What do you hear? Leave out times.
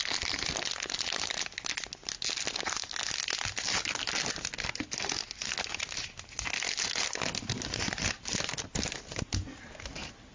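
Foil booster pack wrapper crinkling and tearing as it is opened by hand: dense crackling in two long stretches.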